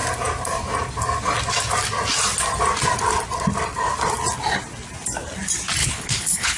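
A dog panting softly, with a few light taps and rustles.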